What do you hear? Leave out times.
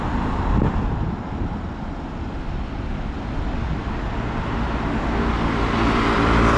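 Traffic noise from vehicles passing by.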